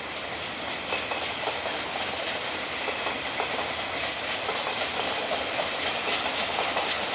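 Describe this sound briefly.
Freight train wagons rolling steadily past: a continuous rumble of steel wheels on rail, with the repeated clickety-clack of wheels crossing rail joints. The wagons are container flats and curtain-sided wagons.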